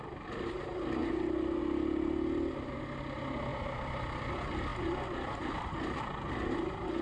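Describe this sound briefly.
Single-cylinder four-stroke enduro dirt bike engine running on trail, the throttle worked in short choppy bursts.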